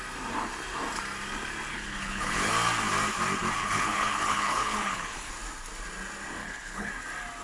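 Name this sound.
ATV engine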